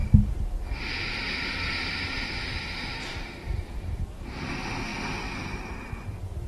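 Slow, deep breaths taken close to a microphone: long airy rushes of two to three seconds each, one starting about half a second in, another just before the middle, and a third near the end.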